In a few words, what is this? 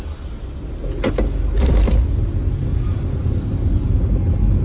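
car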